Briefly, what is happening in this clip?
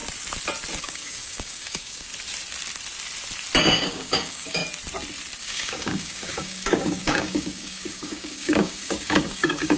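Rice stir-frying in a frying pan with bacon, prawns and vegetables: oil sizzling steadily under irregular scrapes and clicks of a metal spatula turning the rice against the pan.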